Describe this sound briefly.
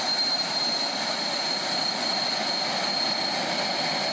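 Fouga Magister jet trainer's twin Turbomeca Marboré turbojets running at low power as the aircraft taxis: a loud, high whine over a steady rushing noise.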